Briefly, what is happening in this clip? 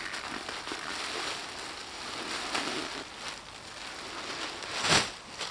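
Sacks of fallen leaves being handled and emptied, the leaves rustling and crackling as they are tipped out and spread by hand.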